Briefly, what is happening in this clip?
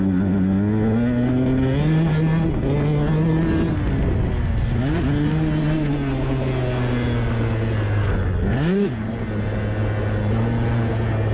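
Tuned 125 cc two-stroke Husqvarna dirt bike being ridden hard. The engine revs up and drops back again and again as the rider works the throttle and gears, with two sharp drops where the throttle snaps shut.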